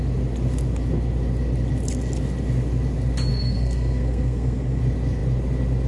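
Steady low machine hum of a convenience store's background, with a few faint clicks.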